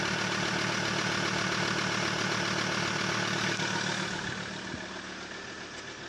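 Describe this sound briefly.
Ford Ranger's 3.2-litre five-cylinder turbo-diesel idling steadily with a regular pulse, heard close up in the open engine bay.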